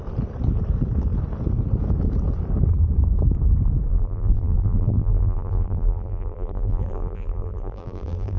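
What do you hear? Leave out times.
Wind buffeting the microphone of a camera on an electric unicycle rolling down a loose gravel dirt track, a steady low rumble with scattered small clicks and knocks from the tyre over stones.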